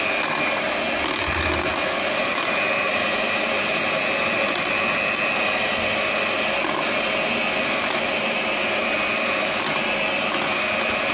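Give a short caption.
Electric hand mixer running steadily on low speed, its beaters whisking beaten eggs and milk in a glass bowl.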